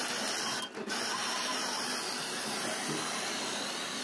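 Aerosol spray-paint can hissing as red paint is sprayed onto a metal gas-stove burner stand, with a brief break about a second in.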